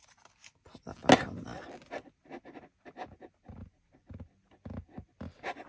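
An awl is worked in a freshly pierced hole in the spine of a thick, clipped paper-and-linen journal, with the book being handled. The result is irregular scratching, scraping and rustling, with a sharper scrape or knock about a second in.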